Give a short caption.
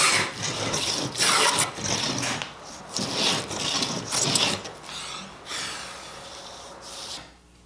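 Hand plane taking repeated rasping strokes across the tenons of a tabletop's breadboard tongue.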